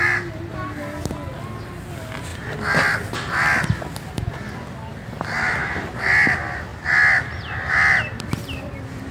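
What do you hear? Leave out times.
Crows cawing, about eight short calls in loose groups, with a few sharp clicks in between.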